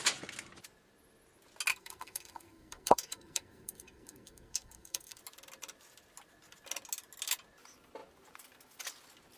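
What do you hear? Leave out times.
Clinks and knocks of metal parts being handled and fitted by hand.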